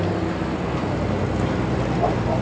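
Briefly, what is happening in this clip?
An old canvas-backed truck's engine running steadily at low revs, with a few knocks.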